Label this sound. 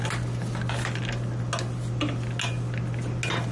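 chocolate wafers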